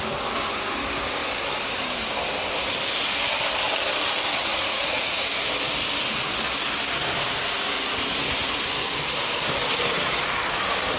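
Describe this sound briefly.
N scale model steam locomotives with smoke units running with their passenger cars on a layout.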